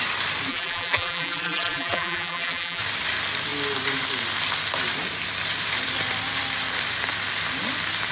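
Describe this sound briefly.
Diced chicken and onion sizzling steadily in a hot wok as they are stir-fried with a wooden spatula.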